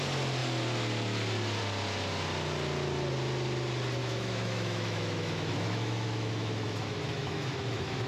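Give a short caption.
Procharged Firebird drag car's engine heard from inside the cockpit: running steadily at the starting line.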